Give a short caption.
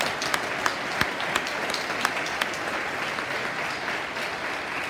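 Audience applauding, starting suddenly.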